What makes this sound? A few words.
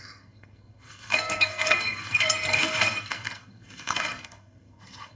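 crockery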